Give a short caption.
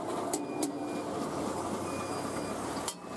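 Poha-making (flattened rice) machinery running with a steady, dense clattering rattle.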